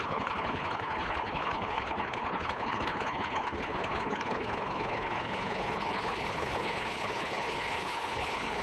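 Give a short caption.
Small gasoline engine of a band sawmill running at speed while the band blade cuts along a log.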